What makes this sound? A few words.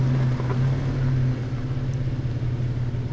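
SUV engine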